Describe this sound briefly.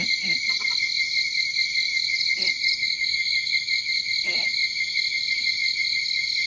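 Steady high-pitched insect trilling.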